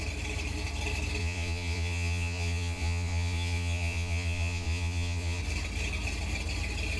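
Custom Jeep's 350 cu in Chevrolet V8 with a 282 cam idling steadily through Magnaflow dual exhaust, a deep even rumble, with a steady high-pitched tone running above it.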